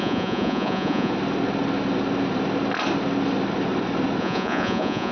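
Plastic squeeze bottles of pizza sauce sputtering in three short hissy spurts as sauce is squeezed out onto a pizza base, over a steady background hum.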